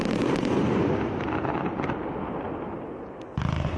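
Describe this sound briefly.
The 'Flashy' multi-shot firework cake by Primed Pyrotechnics firing its barrage.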